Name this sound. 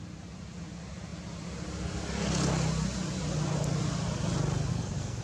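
engine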